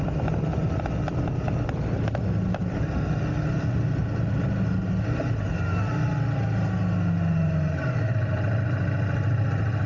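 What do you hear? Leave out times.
Ducati Multistrada V4S's V4 engine running as the motorcycle is ridden at low speed.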